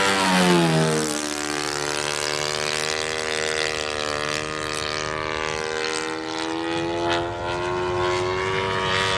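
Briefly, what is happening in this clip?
ENYA R155-4C four-stroke model engine and propeller of a Multiplex Buffalo RC plane running in flight, the engine note wandering up and down in pitch.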